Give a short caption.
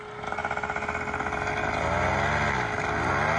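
Powered paraglider (paramotor) engines and propellers running steadily at full power on the takeoff run, in a few separate shots.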